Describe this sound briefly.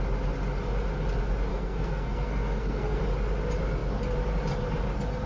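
Farm tractor engine running steadily, heard from the cab.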